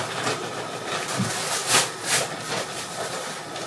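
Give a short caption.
Bedding and pillows rustling as they are moved and shaken on a bed, in a series of soft swishes.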